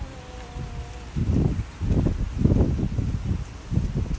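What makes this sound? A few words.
wind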